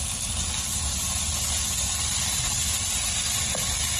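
Masala and peas sizzling steadily in a pan over a gas burner on high flame, a constant hiss over a low steady rumble. A couple of faint spatula taps come near the end as the boiled drumstick flowers are pushed in.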